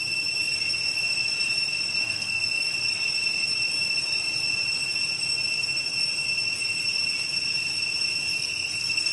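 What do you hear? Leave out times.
Insects droning outdoors: one steady high-pitched whine that never changes pitch or level.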